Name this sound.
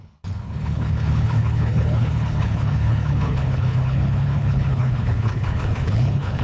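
tractor engine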